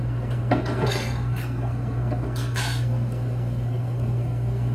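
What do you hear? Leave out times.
Kitchen clatter of a metal ladle, pots and bowls: scattered clinks and knocks over a steady low hum.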